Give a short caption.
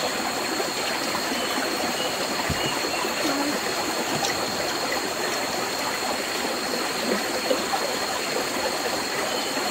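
Steady rush of running water, like a small stream, without a break.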